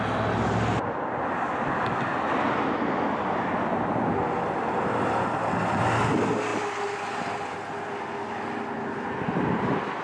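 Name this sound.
siren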